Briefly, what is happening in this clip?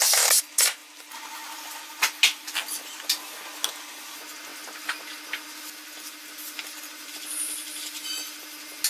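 Wooden jig parts being handled and assembled: plywood pieces knocking and tapping together and a nut worked along a threaded rod, with many separate clicks.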